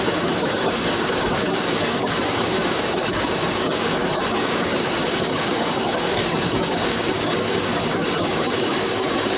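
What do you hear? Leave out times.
DAMA GMDC-3100 high-speed CNC drilling and cutting machine cutting into a metal plate under external mist cooling: a dense, steady hiss with a steady hum underneath, unchanging in level.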